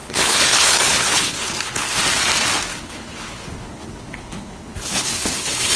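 Plastic packing material (air pillows and bubble wrap) crinkling and rustling as a cardboard box's flaps are opened and a hand reaches in among the packing, with a quieter lull in the middle.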